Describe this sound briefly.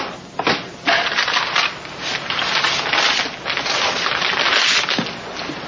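Dense crackling noise full of irregular clicks and pops.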